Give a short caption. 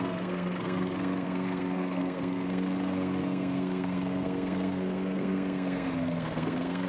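Walk-behind gas lawn mower's small engine running steadily while being pushed through grass.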